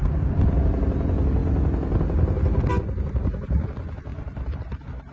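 Diesel big rig's engine (Jake) brake blatting: a loud, buzzy pitched note over a heavy rumble. It cuts off about two and a half seconds in with a brief high chirp, leaving a lower road rumble.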